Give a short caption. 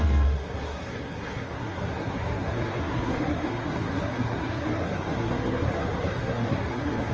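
Bandit 2090 drum wood chipper running at full speed, a loud steady engine-and-drum drone.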